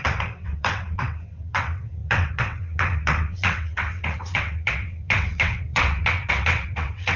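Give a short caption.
Chalk writing on a blackboard.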